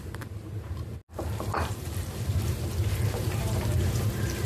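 Whole spices (cumin, nigella, fennel, fenugreek and mustard seeds) sizzling in hot oil in a non-stick pan as they are tempered, stirred with a wooden spoon. The sound breaks off briefly just after half a second in, then the sizzling runs on steadily, with one sharp tap a little later.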